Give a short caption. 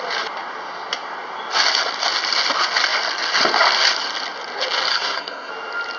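Clear plastic bag crinkling and a cardboard box rustling as something wrapped is handled and lifted out.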